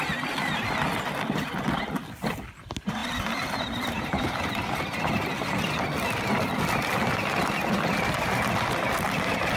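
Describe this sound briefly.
Battery-powered ride-on toy quad driving: its electric motors and gearboxes whining as the plastic wheels roll and rattle over rough dirt and dry grass.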